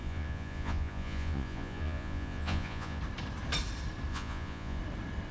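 Steady low rumble of a heavy vehicle's engine idling, with a steady high whine over it and a few sharp clicks, the strongest about four seconds in.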